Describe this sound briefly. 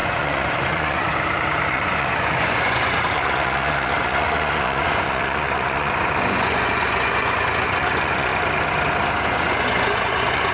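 Sonalika DI-47 RX tractor's diesel engine running steadily under load, driving a Dashmesh paddy thresher, with the threshing drum and fans whirring.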